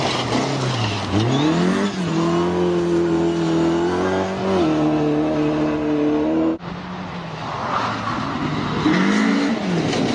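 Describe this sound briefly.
Rally car engines revving hard.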